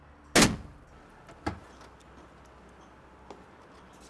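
A single pistol shot fired into a door lock, loud and sharp with a short ringing tail, about half a second in. A second, quieter bang follows about a second later, and a faint click comes near the end.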